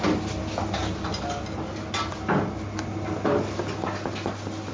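Gloved hands pressing and squeezing mashed potato into a patty in a stainless steel bowl, with several sharp knocks and scrapes against the metal bowl, the loudest about two and a half and three and a half seconds in. A steady low hum runs underneath.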